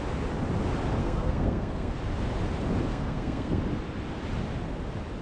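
Wind buffeting the microphone over the steady wash of ocean surf, easing slightly near the end.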